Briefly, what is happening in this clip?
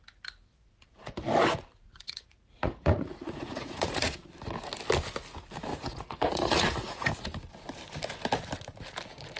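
Hands tearing open a cardboard trading-card mega box, with tearing and crinkling of the packaging.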